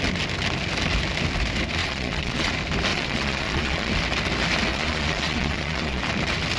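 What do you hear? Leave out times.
Heavy rain falling steadily on a car's windshield and roof, heard from inside the moving car as a dense, even hiss of countless drops.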